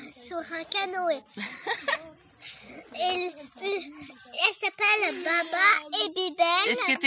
Rue du Schnokeloch, Strasbourg, France - children jokes in the schoolyard
children sharing jokes and funny stories in the yard of the school during summer holydays